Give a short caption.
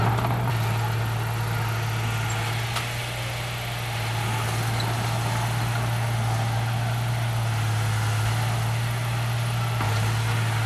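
Diesel engines of a Komatsu D31P bulldozer and a stuck dump truck running under load while the truck is pushed free.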